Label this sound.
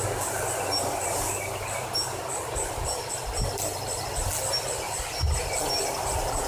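insect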